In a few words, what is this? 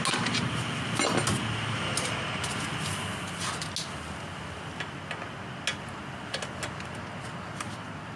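impact wrench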